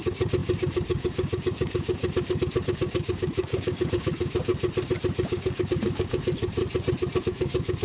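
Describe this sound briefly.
Small outrigger fishing boat's engine running steadily with an even, rapid pulse.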